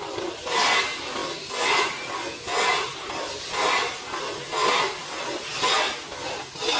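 Short hand-held saw blade rasping back and forth across a wooden stick in slow, even strokes, about one a second.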